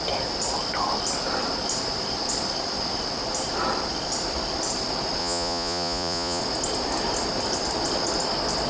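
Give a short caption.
Evening insect chorus in the woods: crickets keep up a steady high-pitched drone.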